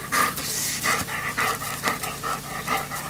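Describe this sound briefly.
Dog panting while digging into a molehill after moles, its nose pushed into the soil, with many short scratching and snuffling noises.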